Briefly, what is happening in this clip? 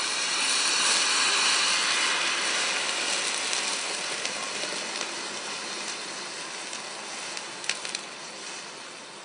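Thermite burning in a clay pot and spilling molten iron into a pan of sand.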